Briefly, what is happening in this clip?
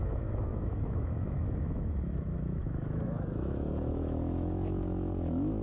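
Dirt bike engine being ridden hard, its pitch climbing and dropping again and again with throttle and gear changes.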